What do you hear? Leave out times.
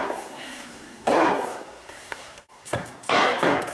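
Rubber mallet striking the edge of a bamboo click-lock floorboard.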